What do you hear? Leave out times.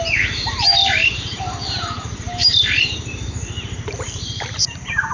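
Several birds calling: short chirps and repeated falling whistled notes throughout.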